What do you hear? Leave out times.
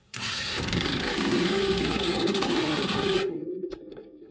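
A few light knocks of parts being handled.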